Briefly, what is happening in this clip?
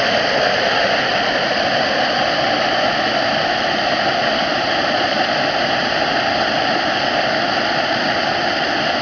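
Steady rush of a creek spilling over a low waterfall, under a camera's hiss.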